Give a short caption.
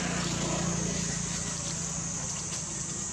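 A motor vehicle passing by.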